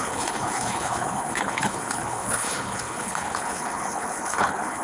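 Steady low hum of an idling car, with a few short sharp clicks and knocks, two close together about one and a half seconds in.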